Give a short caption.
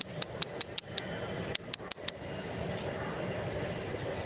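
Plastic-wrapped lollipops being handled: the wrappers crinkle and click in three runs of rapid sharp ticks, over a steady background hiss.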